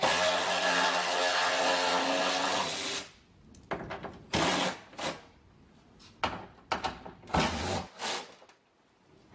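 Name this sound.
cordless driver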